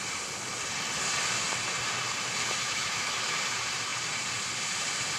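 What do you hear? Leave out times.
Oxy-fuel cutting torch hissing steadily as it burns through a seized steel track-shoe bolt.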